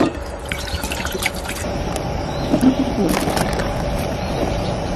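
Water poured from a bottle into an aluminium camping pot, trickling and splashing, with a few light knocks against the pot.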